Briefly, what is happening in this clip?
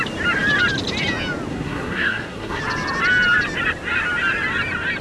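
A flock of birds calling over one another in many short, overlapping honking calls, with a steady low rush underneath.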